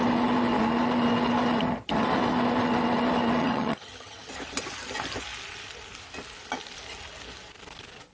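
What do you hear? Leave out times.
Electric mixer grinder motor running at speed with its stainless steel jar, grinding spices into masala.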